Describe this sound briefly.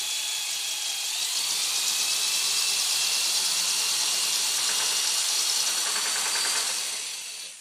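Corded electric drill boring 3/4-inch holes through 1-inch PVC pipe, its motor whining steadily.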